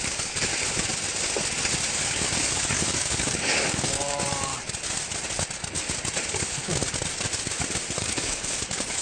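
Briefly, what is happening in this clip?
Lesli Red Blink firework fountain burning: a steady spraying hiss packed with rapid crackling and popping from its red strobe stars.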